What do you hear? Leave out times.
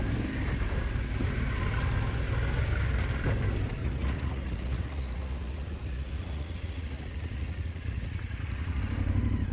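Off-road motorcycle engine running as it rides along a rutted dirt track, its pitch rising and falling with the throttle over a heavy low rumble.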